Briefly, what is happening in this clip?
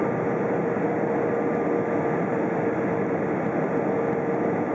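Airbus A320 cabin noise on final approach: the steady rush of engines and airflow heard from a window seat over the wing, with a constant hum running through it.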